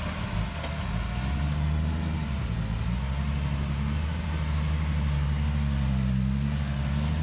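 A loaded Isuzu dump truck's diesel engine working hard as the truck pulls across soft, muddy ground, its pitch rising and falling with the throttle. It grows a little louder as the truck comes nearer.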